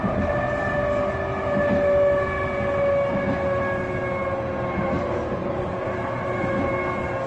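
Electric tram heard from inside the passenger cabin while running: a steady rumble of wheels on the rails under the whine of the traction motors. The whine falls slowly in pitch.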